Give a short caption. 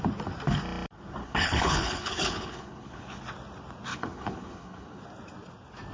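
Wire shopping cart rattling and banging against a plastic playground climbing wall as it is hauled up, in several bursts of clatter with sharp knocks.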